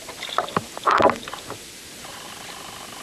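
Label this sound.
wading splashes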